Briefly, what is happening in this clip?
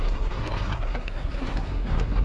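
Heavy wind rumble on the microphone.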